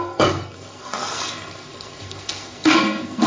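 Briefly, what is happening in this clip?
A stainless steel lid clanks against a steel pan as it is lifted off.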